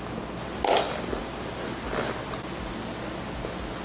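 Scissors snipping through a tied-off bundle of curly wig hair: one sharp snip about a second in, then quiet room tone.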